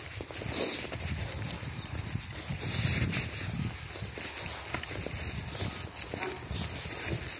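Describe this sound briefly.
Footsteps crunching and rustling through dry leaves and grass, uneven and irregular.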